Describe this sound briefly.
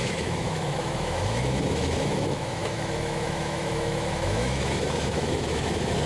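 Engine of a 4x4 driving steadily along a rough dirt trail.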